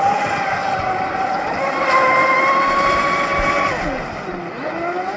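Pro Boat UL19 radio-controlled hydroplane on a 6S battery, its brushless electric motor whining at speed over the water. The pitch steps up a little about two seconds in and holds. Around four seconds it falls away sharply, then climbs again near the end.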